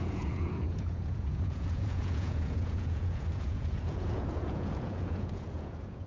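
Loud, deep earthquake rumble shaking a rock cave, as the cave begins to collapse; the rumble eases off near the end.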